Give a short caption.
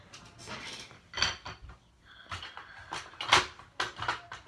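Coins clinking and clattering as they are picked up and gathered by hand, a string of scattered sharp metallic clicks.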